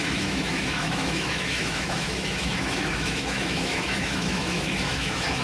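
Water running steadily from a tap, an even rushing sound.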